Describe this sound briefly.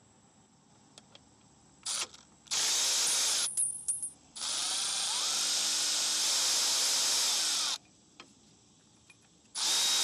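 Cordless power tool spinning a 14 mm socket on the Jeep's power steering pump bracket bolts to remove them. It runs in bursts.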